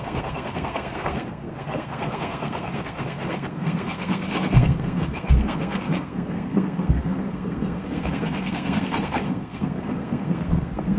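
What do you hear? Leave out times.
Raw pumpkin being grated on a metal box grater over a metal plate.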